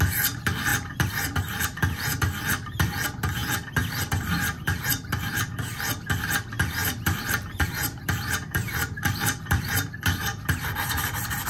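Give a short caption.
Wicked Edge sharpening stones rasping in rapid, even strokes along a steel knife edge, grinding out a remaining chip in the recurve blade. A single loud thud comes just before the strokes begin.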